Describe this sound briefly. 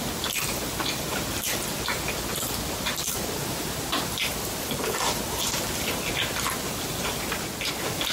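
Eating sounds: irregular soft clicks and small crunches of chewing and biting, with bites into corn on the cob.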